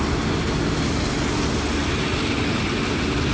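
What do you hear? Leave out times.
Bus engines running as a single-decker and a double-decker move past.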